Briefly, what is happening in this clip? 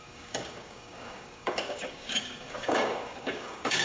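Scattered metallic clinks and taps of a belt tensioner's mounting bolt and bracket being set loosely by hand.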